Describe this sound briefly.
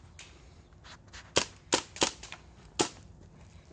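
Airsoft rifles firing.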